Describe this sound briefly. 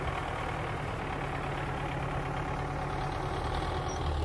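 Belarus 820 tractor's four-cylinder diesel engine running steadily under load while pulling a mounted plow through the soil. Its pitch and level shift abruptly a few times.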